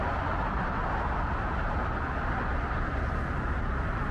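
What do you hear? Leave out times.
Dense Interstate 5 freeway traffic running steadily: a continuous wash of tyre and engine noise that never lets up.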